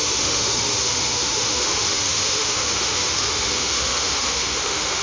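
Steady rushing hiss of a water jet spraying.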